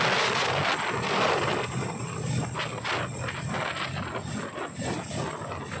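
Boeing CH-47 Chinook tandem-rotor helicopter lifting off, its twin turboshaft engines and two rotors running at take-off power. There is a loud rush of rotor downwash on the microphone, and a rhythmic beating of the blades comes through from about one and a half seconds in.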